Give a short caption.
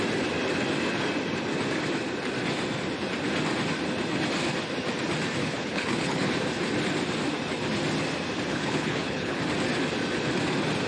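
CSX freight train of coal hopper cars rolling past, steel wheels running over the rails.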